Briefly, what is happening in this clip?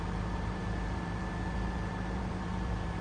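Engine of a Chao Phraya express boat running steadily under way, with water rushing along the hull.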